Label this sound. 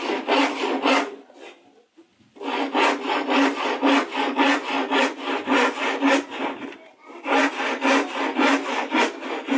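hand saw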